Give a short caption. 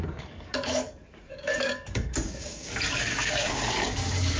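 A few sharp knocks and clinks.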